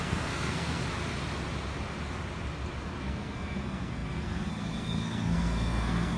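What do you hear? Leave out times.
Steady motor traffic on a busy city road, with engines running and tyres on the road surface.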